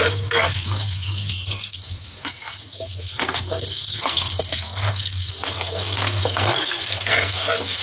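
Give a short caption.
Garlic and onions sizzling in hot oil in a large metal pot as they are sautéed, with a metal ladle scraping and knocking against the pot in rapid stirring strokes.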